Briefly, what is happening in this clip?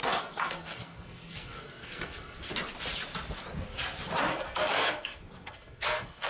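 Irregular knocks and thumps from carpentry work on a timber roof frame, about a dozen in all.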